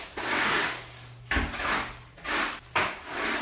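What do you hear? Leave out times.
Broom sweeping a concrete floor.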